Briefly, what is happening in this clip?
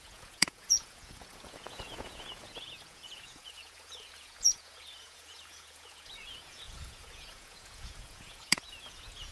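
Birds chirping over a faint steady outdoor hiss.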